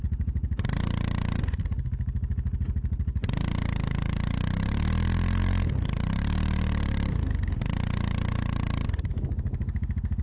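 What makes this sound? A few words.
ATV engine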